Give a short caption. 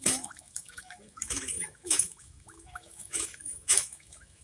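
Ducklings dabbling and paddling in shallow muddy water: frequent small, irregular splashes and bill-dabbling sounds, with a few short calls.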